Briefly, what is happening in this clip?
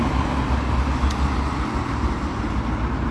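Road traffic: cars passing in a steady rumble of tyres and engines.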